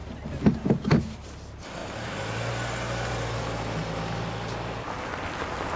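Car driving on the road: three short loud bursts about half a second in, then a steady engine hum with tyre and road noise. The engine hum drops away near the end while the road noise goes on.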